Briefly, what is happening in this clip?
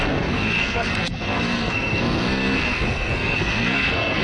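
Dirt bike engine running under load, its pitch rising and falling again and again as the throttle is worked along the trail, heard from a helmet-mounted camera.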